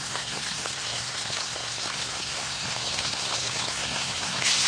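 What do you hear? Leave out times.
Whole flour-dredged tilapia deep-frying in hot oil in a wok, sizzling and crackling and growing louder.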